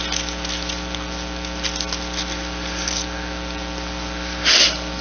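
Steady electrical mains hum on the recording, with a few faint clicks and one short burst of noise about five seconds in.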